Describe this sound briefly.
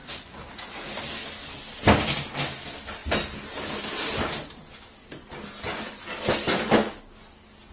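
Unpacking noises from a cardboard box: thumps, knocks and scrapes of cardboard and polystyrene foam packing being pulled out and set down, with plastic wrapping rustling.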